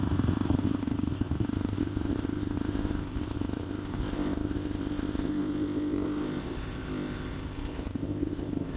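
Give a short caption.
KTM 350 EXC-F single-cylinder four-stroke dirt bike with an FMF exhaust, ridden on singletrack.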